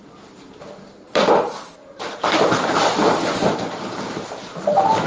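Metal leg assembly of a folding camping cot being handled: one sharp knock about one and a half seconds in, then continuous scraping and rustling as the frame and its nylon bed are worked into place, with a brief squeak near the end.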